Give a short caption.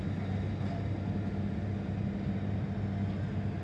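Large crawler bulldozer.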